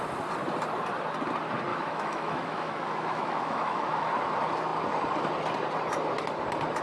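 Ride-on miniature railway train running along its track, heard from an open passenger carriage: a steady rumble of wheels and motor, with a few sharp clicks near the end.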